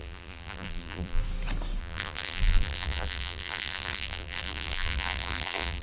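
Foil wrapper of a Bowman Draft baseball card pack crinkling as it is torn open, starting about two seconds in, with a louder tearing rip near the end.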